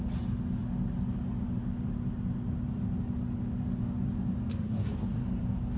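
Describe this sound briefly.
A steady low mechanical hum and rumble, with several constant hum tones, and a few faint knocks over it.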